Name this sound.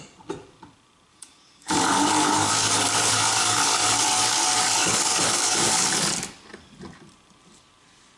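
power driver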